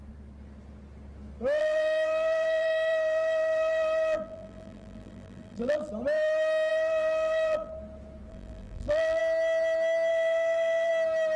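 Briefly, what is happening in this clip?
A parade commander's drawn-out shouted words of command, carried over a loudspeaker: three long held calls, each scooping up into one steady pitch.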